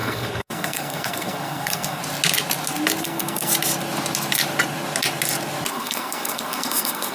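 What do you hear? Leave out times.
Hands handling coffee capsules and their packaging: a bamboo drawer sliding, a cardboard capsule box being opened, and aluminium capsules clicking and tapping as they are set into a wooden tray. Many short clicks and taps, a few louder, over soft rustling, broken by abrupt cuts.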